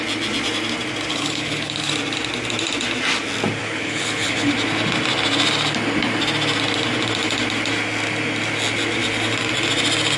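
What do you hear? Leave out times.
3D printer printing: the stepper motors whine in low tones that shift pitch and step on and off as the print head moves, over the steady whir of the cooling fans.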